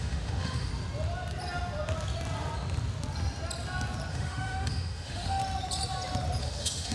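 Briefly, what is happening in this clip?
Sound of a basketball game on a hardwood gym court: players' voices calling out over one another, a basketball bouncing and sneakers squeaking, over a steady low rumble.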